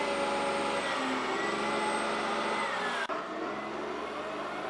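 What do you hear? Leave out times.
A 2005 Caterpillar 938 wheel loader's diesel engine running, its pitch slowly rising and falling as it works.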